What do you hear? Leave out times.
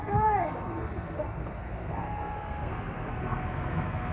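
Outdoor background of people's voices.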